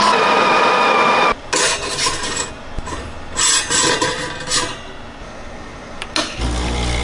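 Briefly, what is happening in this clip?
Espresso machine being worked by hand.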